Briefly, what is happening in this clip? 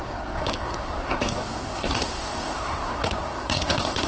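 Consumer fireworks going off: an irregular string of sharp cracks and bangs, sometimes several in quick succession, with a couple of brief faint whistles.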